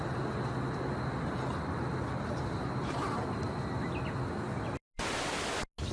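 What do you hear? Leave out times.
Steady wind noise buffeting the microphone, strong in the low rumble.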